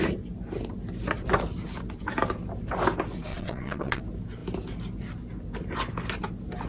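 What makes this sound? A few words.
handling noise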